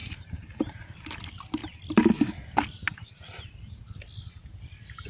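Splashing and sloshing of hands working through shallow muddy water while catching fish, with scattered small knocks and splashes. The loudest is a sharp splash or knock about two seconds in, followed by another just under a second later.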